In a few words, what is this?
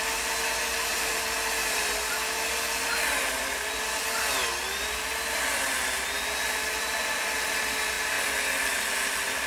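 power saw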